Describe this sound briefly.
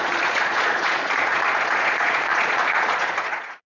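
Audience applauding.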